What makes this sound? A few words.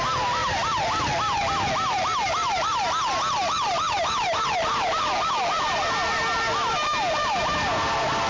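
siren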